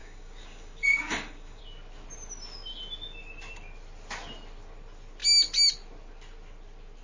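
Bar-winged prinia (ciblek) calling from a cage. A harsh call comes about a second in, then a faint run of falling whistled notes, then two loud, sharp, high chirps in quick succession past the middle.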